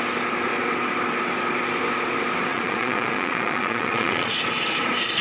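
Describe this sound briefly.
Wood lathe running steadily with a constant motor hum while a hand-held chisel cuts the spinning wooden cot leg, the shaving noise swelling at times.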